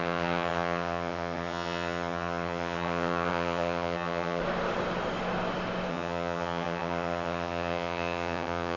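Airbus A350-900's Rolls-Royce Trent XWB jet engines running as the airliner rolls out along the runway after touchdown: a steady rush of engine noise with a faint whining tone.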